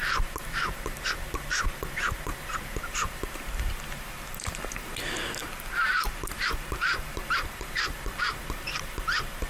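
Close-miked wet mouth sounds: a rapid string of tongue clicks and smacks, in two runs with a short pause in the middle.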